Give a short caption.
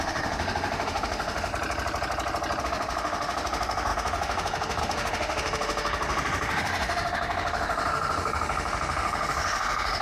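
Bitumen emulsion sprayer with compressor running steadily while spraying through a hand lance, its engine pulse under a constant spray hiss.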